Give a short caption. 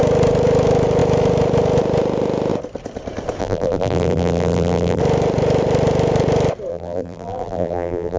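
An electric gel blaster firing long full-auto bursts, its gearbox running with a steady whine.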